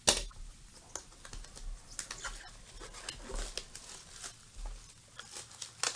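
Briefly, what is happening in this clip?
A cardboard trading-card hobby box being opened by hand: its packaging tears and crinkles in a run of irregular, faint crackles.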